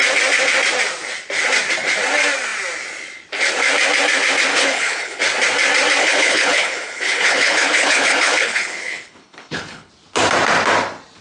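Small electric grinder whirring as it blitzes chopped garlic and ginger into a paste, run in about five bursts of a second and a half to two seconds with short breaks between. A short, loud clatter comes near the end.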